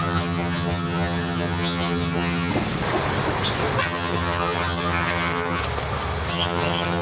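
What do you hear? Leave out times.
An insect calling outdoors.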